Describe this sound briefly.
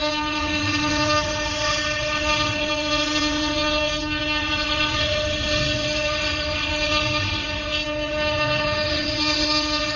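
A motor running steadily with a constant droning whine.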